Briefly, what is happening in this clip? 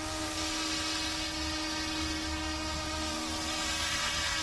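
YXZNRC F09-S electric RC helicopter in flight: a steady buzzing whine from its brushless direct-drive rotor motor and spinning rotors, its pitch wavering slightly.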